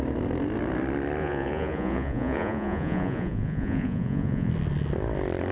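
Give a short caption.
Motocross dirt bike engine revving up and down repeatedly as the rider works the throttle through corners and straights, heard loud from a camera mounted on the bike.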